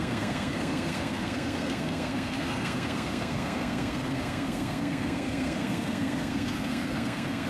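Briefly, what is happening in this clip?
Double-stack intermodal freight train rolling past steadily, its wheels clattering over the rail joints, with thin squeals from the wheels.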